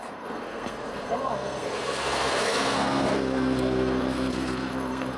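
A car engine running close by, swelling from about one and a half seconds in to its loudest around the middle, then holding a steady low hum.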